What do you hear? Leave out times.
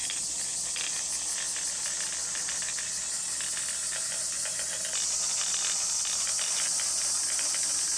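Steady high-pitched insect chorus throughout. Over it, wooden marble-run clatter.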